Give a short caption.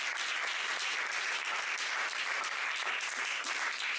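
Audience applauding a lecture, many hands clapping together.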